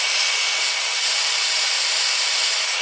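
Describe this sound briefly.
MAP gas torch flame hissing steadily as it preheats a cast aluminum compressor housing before welding.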